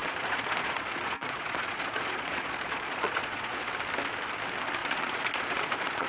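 Steady rain falling: a dense, even hiss made of countless small drop ticks, with a few sharper drips standing out. It cuts off suddenly just before the end.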